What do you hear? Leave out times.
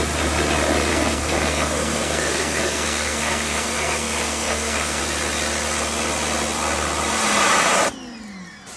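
Pressure washer spraying water onto a motorcycle: a steady hiss of spray over the hum of the machine's motor and pump.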